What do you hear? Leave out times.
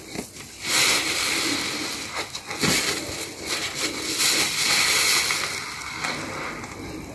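A new car sponge squeezed and kneaded again and again in thick soapy lather: wet squelching with crackling, popping foam, swelling and fading with each squeeze.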